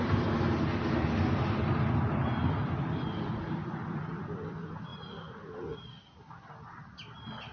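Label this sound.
gold pan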